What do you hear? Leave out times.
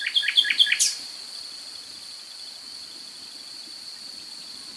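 Birds calling over a steady high-pitched chirring of crickets.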